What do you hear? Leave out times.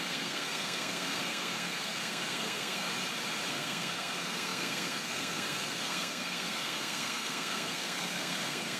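Steady machinery hum and hiss in a brewhouse.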